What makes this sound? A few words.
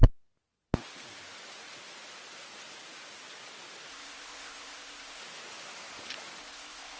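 waterfall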